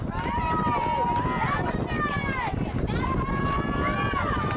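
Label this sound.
crowd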